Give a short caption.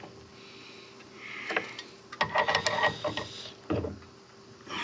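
Drill working a small oil-restrictor hole in a Ford FE engine part by hand: intermittent clicks and knocks of the bit and part.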